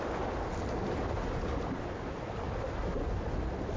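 Steady wind rushing on the microphone over the wash of open water.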